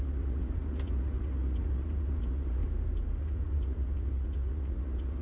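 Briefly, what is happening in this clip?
Peugeot 406 driving, a steady low rumble of engine and road noise with a few faint sharp clicks.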